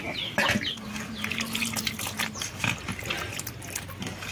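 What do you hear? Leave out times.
Small fish being handled and washed by hand in a steel plate: scattered clicks and splashes as water is poured over them from a steel pail and they are rubbed clean. Birds call now and then in the background.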